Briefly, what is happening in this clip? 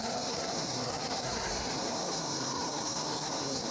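The Detroit Diesel Series 50 four-cylinder diesel engine of a 1996 NovaBUS RTS transit bus running.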